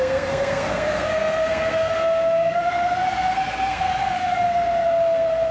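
Heavy box truck moving through a bend with a steady whine that slowly rises in pitch, then eases back a little near the end, over road traffic noise.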